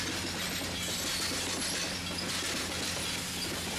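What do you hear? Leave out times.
Passenger railroad cars rolling slowly past at close range, their steel wheels clicking and rattling over the rail joints, over a steady low hum.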